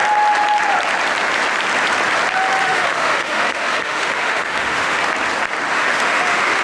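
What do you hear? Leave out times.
Large crowd applauding steadily.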